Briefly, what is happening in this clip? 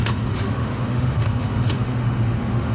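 Boat engine running steadily at trolling speed, a low even drone.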